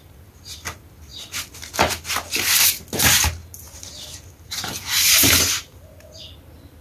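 Paper and card rustling as notebooks and folders are handled and their pages moved. It comes in a run of bursts, loudest in the middle and again about four and a half seconds in, with a few faint bird chirps in the background.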